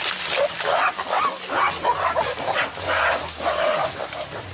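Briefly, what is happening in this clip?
Mountain gorillas vocalising to one another.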